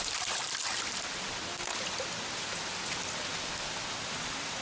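Steady rush of running water, with a few small splashes in the first second and one more about two seconds in.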